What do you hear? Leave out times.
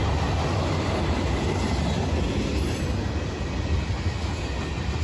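Freight train cars (stack container well cars, gondolas, tank cars and boxcars) rolling past close by: a steady heavy rumble of steel wheels on rail.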